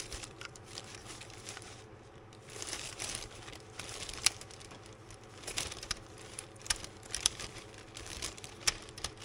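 Plastic packaging bag crinkling and rustling as a wiring harness with plastic connectors is handled, with scattered small sharp clicks.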